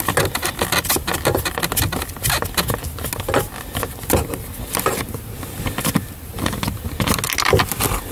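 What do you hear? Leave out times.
Close, dense scratching and rustling with scattered light clicks, from hands moving over plastic trim and foam right next to the microphone while working in a cramped space.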